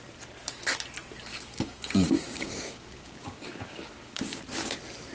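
Eating sounds: a plastic utensil clicking against a small container as food is picked out, with chewing and mouth noises, and a short low grunt about two seconds in.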